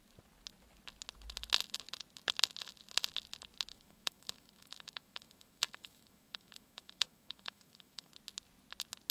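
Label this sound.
candle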